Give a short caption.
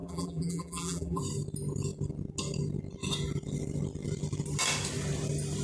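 Glass bowl clinking and scraping against a steel mixing bowl as wet coconut paste is scraped out into flour. The sound is a run of light taps and clinks.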